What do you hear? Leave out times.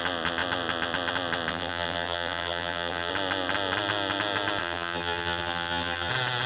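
M.E. Heron 1 cc model marine diesel engine running on the bench, with a fast pulsing beat and a wavering pitch.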